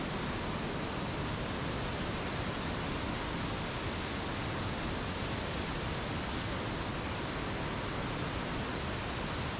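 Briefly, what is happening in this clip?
Whitewater of a mountain torrent cascading over boulders in a gorge: a loud, steady, unbroken rush of water.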